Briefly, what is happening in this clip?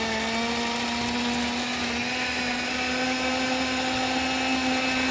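Countertop blender running on watermelon and ice for a cooler drink.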